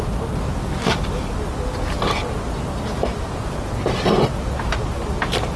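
Kitchen knife cutting tomatoes on a wooden chopping board: a few irregular knocks of the blade against the board, about a second apart.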